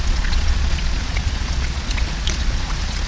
Berlin, Alt-Friedrichsfelde, Dreiecksee - train junction, pond ambience
22:33 Berlin, ALt-Friedrichsfelde, Dreiecksee - train triangle, pond ambience
Deutschland, 29 August 2021, 22:33